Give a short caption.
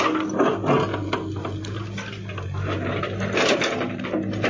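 Backhoe loader's diesel engine running steadily, with repeated clunks and scraping as its bucket shoves a large rock against loose stone and the steel trolley body.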